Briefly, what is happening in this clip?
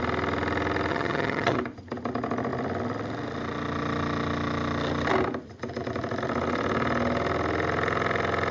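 Jensen 25G model steam engine running steadily, driving its small belt-driven generator.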